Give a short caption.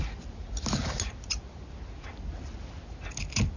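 Scissors snipping the white inner core strands of nylon paracord, a few short sharp snips.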